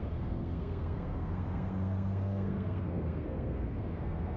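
Motor vehicle engines running steadily as in street traffic, with one engine's hum growing louder about two seconds in and dropping away by three seconds.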